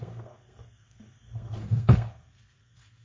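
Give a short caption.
Pans, a cup and cutlery being handled and set down in a kitchen.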